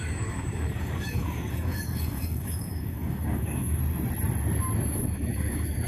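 Loaded coal hopper cars of a freight train rolling past on the rails: a steady heavy rumble of wheels on track, with a thin high wheel squeal over it.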